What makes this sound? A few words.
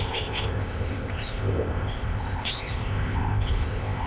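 birds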